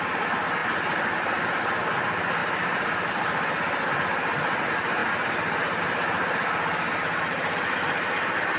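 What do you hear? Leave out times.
Livestock-feed ribbon mixer running steadily, its drive engine and turning spiral ribbon making a constant mechanical drone while mixing a batch of feed.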